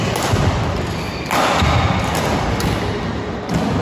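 Badminton rally in a sports hall: sharp racket strikes on the shuttlecock roughly a second or so apart, over low thuds of footwork on the court.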